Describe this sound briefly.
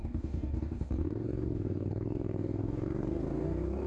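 Suzuki SV650's V-twin engine running steadily at low speed.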